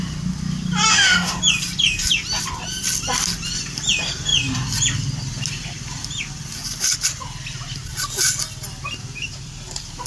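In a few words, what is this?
chicken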